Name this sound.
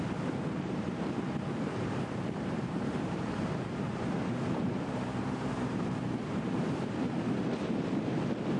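sailboat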